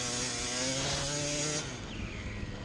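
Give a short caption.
Trail motorcycle engine ridden over rough ground, its note rising and falling again and again as the throttle opens and closes.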